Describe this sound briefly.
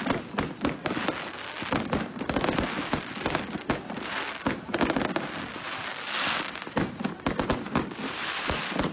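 Aerial fireworks going off in a dense, continuous barrage.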